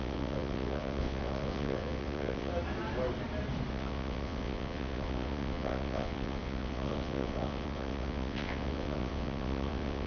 Old Bazar in Girne - from inside
Interieur of the Old Bazar, almost empty